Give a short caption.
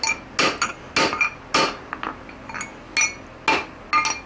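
Hand hammer blows on a drift set through the eye of a red-hot steel hammer head lying on the anvil, straightening the head.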